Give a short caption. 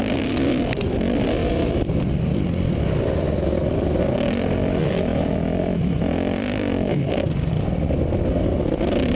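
Motocross dirt bike engine under way, revving up and falling back again and again as the rider works the throttle around the track, heard through a helmet-mounted camera with heavy wind noise on the microphone.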